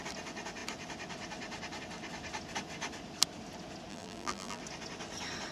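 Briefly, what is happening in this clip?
Greyhound panting hard and fast in an even rhythm, tired out after running.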